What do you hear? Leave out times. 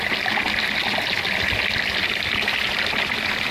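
Water pouring steadily from the open end of a PVC pipe into the stream below, a constant splashing.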